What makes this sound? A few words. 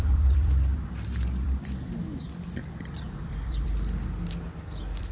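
keys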